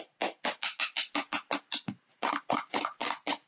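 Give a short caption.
Screwdriver jabbing over and over at a plastic bottle.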